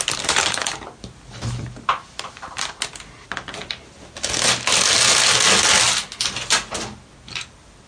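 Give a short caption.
Thin plastic LEGO polybag crinkling in repeated bursts of crackle as hands handle and tear it open.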